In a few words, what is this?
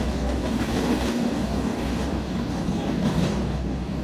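freight train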